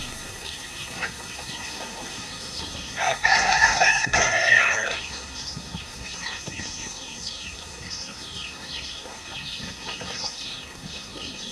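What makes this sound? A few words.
rooster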